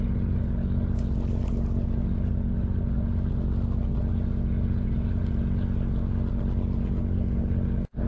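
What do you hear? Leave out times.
Charter fishing boat's engine running steadily at an even pitch: a constant low drone.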